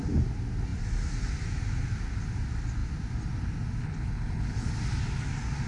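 Wind buffeting a camera microphone held out the window of a moving van at highway speed, a loud steady rumble with road and traffic noise.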